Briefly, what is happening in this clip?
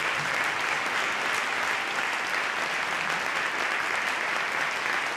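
Audience applauding after a brief hush.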